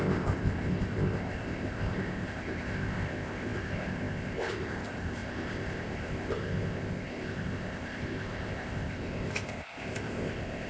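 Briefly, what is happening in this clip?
Coal train's hopper cars rolling past: a steady rumble of steel wheels on the rails, with occasional clacks.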